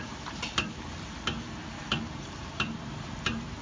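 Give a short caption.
Sweet potato balls deep-frying in a wok of hot oil, a steady sizzle.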